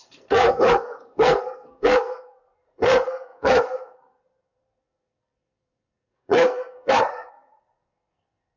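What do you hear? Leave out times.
A dog barking repeatedly.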